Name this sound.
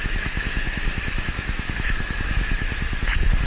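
rumble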